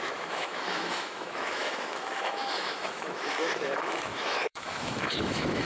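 Steady outdoor noise of hikers walking on a grassy field path, with faint voices in the background. The sound drops out for a moment about three-quarters of the way through.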